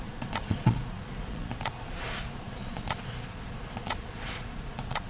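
Computer mouse button clicks, faint and mostly in quick press-and-release pairs, about five of them spaced roughly a second apart.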